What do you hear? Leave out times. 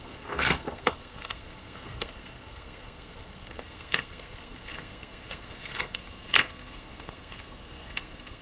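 Paper and clear tape being handled up close.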